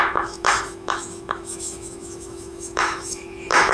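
Chalk writing on a chalkboard: short taps and scratchy strokes, a cluster in the first second and a half, a pause, then more strokes near the end. A faint steady hum runs underneath.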